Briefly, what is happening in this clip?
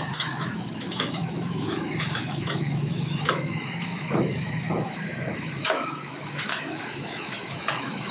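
Light metal clicks and knocks from hand work on a solar panel's aluminium frame and the corrugated metal roof beneath it, over a steady background hum.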